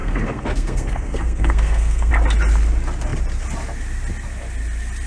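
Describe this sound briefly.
Opel Frontera A Sport off-roader running slowly through dense brush, with knocks and rattles from the body over rough ground.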